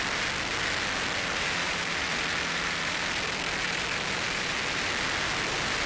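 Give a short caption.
Suzuki TL1000S at speed on track: wind rushing over the microphone gives a steady loud roar, with the bike's 996 cc 90-degree V-twin engine heard faintly underneath.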